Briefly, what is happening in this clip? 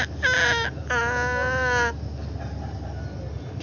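Rooster crowing: a few short notes.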